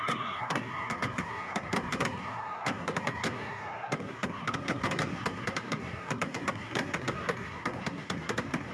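Fireworks display: a rapid, irregular barrage of bangs, several a second, as shells are fired one after another in a rising column of bursts.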